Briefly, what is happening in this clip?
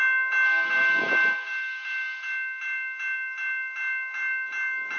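Railroad crossing bell starting up abruptly and ringing steadily in a rapid, even rhythm as the grade-crossing signals activate for an approaching train.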